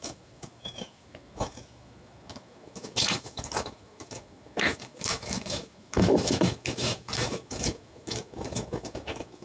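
Sticky peanut butter slime being stretched and kneaded by hand: faint, irregular clicks, pops and tearing crackles as it pulls apart and sticks to the fingers, densest and loudest around the middle. The slime has turned sticky with use.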